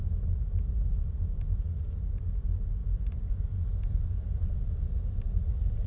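Steady low rumble of a moving car heard from inside: road and engine noise while driving slowly, with a few faint ticks.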